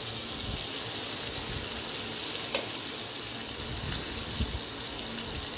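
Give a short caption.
Masala-coated fish steaks sizzling in shallow oil in a frying pan, a steady hiss, with now and then a click of a metal spoon against the pan as the pieces are turned.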